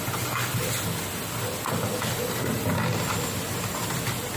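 A few faint, sharp clicks and taps from small parts and a wooden pointer being handled on a circuit board, over a faint low hum.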